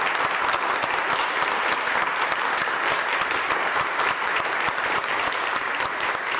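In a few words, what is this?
applause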